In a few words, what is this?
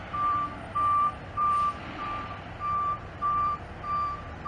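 backup alarm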